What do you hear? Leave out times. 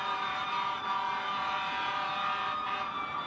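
Several emergency-vehicle sirens sounding at once, their tones overlapping and slowly shifting in pitch.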